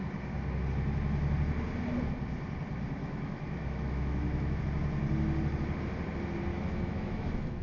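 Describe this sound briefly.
Mercedes-Benz O 405 city bus heard from inside the passenger cabin, standing still with its diesel engine idling.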